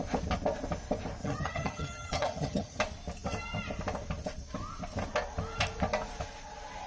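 A long wooden spoon stirring and beating thick flour dough in a steel pot, giving irregular knocks and slaps against the pot. Several short hen clucks sound in the background.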